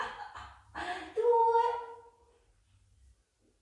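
A woman's voice: a short utterance, then a drawn-out vowel held on one steady pitch for about a second that fades out midway through. After that it is quiet.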